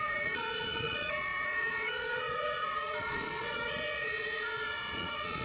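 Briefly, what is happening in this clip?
Two-tone sirens of several fire engines sounding at once, each alternating between two pitches and overlapping out of step with the others, with the trucks' engines rumbling as they drive past.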